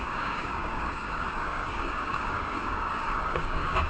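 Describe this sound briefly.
Freeline skate wheels rolling over asphalt, a steady grainy whir.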